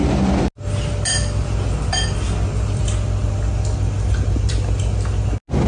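Two short, light ringing clinks about a second apart over a low steady hum. A steady rushing noise fills the first moment, cuts off abruptly just under a second in, and returns abruptly near the end.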